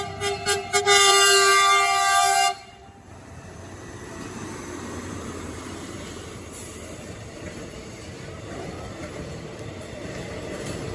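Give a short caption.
Passenger train's diesel locomotive sounding a long horn blast at a level crossing.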